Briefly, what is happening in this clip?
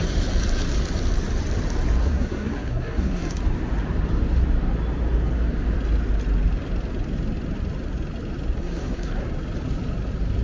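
City street traffic: a steady low rumble of passing road vehicles.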